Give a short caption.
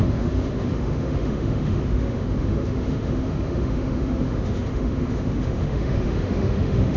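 RER B commuter train running along the line, heard from inside the driver's cab: a steady low rumble of wheels on rails.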